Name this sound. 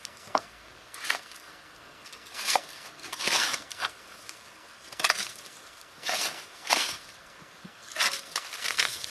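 shovel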